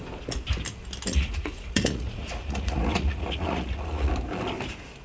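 Small hand roller pressed back and forth over aluminium-foil-backed sound deadening mat on a steel car floor pan: an irregular run of clicks, scraping and foil crinkling as the mat is pressed down.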